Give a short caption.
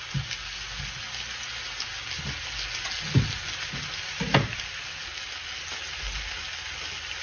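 Cubes of chicken breast sizzling in oil in a nonstick frying pan.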